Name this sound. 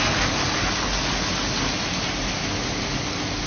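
rain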